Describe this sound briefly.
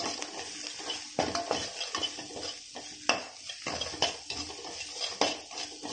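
Chopped onions sizzling in oil in a metal kadhai.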